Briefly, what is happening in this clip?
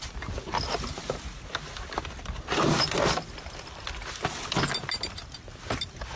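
Close handling noise: fabric rustling with small irregular clicks and knocks as hands work with clothing and gear right by the microphone.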